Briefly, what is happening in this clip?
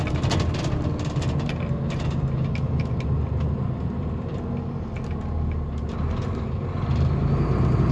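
A 2008 VDL Bova Futura FHD120-365 coach's engine and ZF gearbox, heard from inside the passenger saloon. The coach runs steadily.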